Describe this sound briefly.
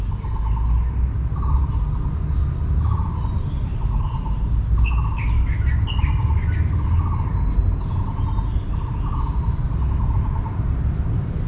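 Birdsong.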